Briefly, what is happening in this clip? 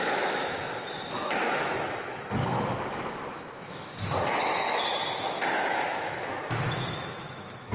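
A squash rally.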